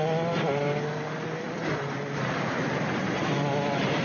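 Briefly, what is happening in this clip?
A 125cc two-stroke shifter kart engine running hard, heard from on board the kart. It climbs in pitch and drops back again and again as the kart accelerates, shifts and slows through the course.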